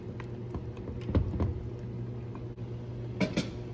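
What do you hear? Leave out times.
Wooden spoon stirring beef curry in a metal cooking pot, knocking against the pot a handful of times.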